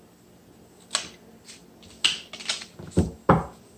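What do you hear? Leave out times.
A deck of tarot cards being handled.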